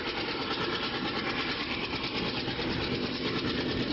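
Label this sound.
diesel locomotive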